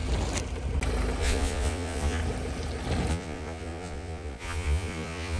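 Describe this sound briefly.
A car's tyre rolling slowly over plastic bags of water beads on asphalt, with the engine's low rumble under a few sharp crackles and crunches as the bags split and the beads are crushed.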